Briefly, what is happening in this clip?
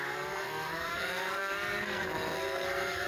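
Suzuki RGV250 two-stroke V-twin racing engine heard from on board at high revs.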